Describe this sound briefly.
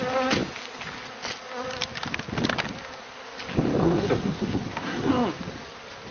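Many honeybees flying close around the microphone, their buzzing swelling and fading as bees pass, from a colony stirred up by having its comb cut out of a wall.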